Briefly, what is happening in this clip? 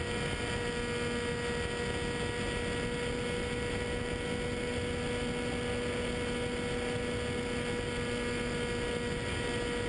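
Skywalker 1880 FPV plane's electric motor and propeller running at a steady cruise, heard from on board. It makes a constant whine over a rush of passing air.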